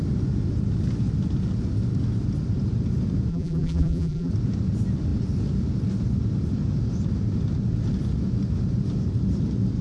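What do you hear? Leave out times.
Steady cabin noise inside an Airbus A340 climbing after takeoff: the deep, even drone of its four jet engines and the rush of air past the fuselage.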